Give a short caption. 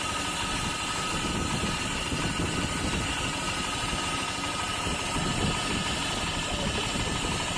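Small engine of a wheeled concrete pipe-cutting saw running steadily at a constant level, with a steady high whine above the engine noise through most of it.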